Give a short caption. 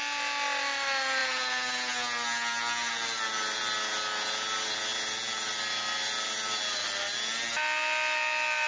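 Dremel rotary tool spinning a sanding drum against a cast-aluminium motorcycle triple clamp: a steady motor whine with the grit rasping on the metal.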